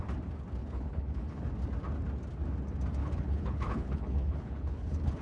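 Wind buffeting the microphone, heard as a steady low rumble over an even rushing hiss, with a few short higher chirps.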